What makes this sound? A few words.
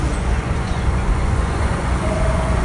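subway train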